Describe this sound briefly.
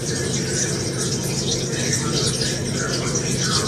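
Turtle tank's water filter running: a steady low hum with water trickling and dripping over it.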